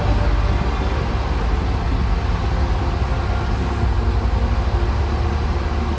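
Vans RV-9A's piston engine and propeller running steadily on final approach, a continuous drone with airflow noise, heard inside the cockpit.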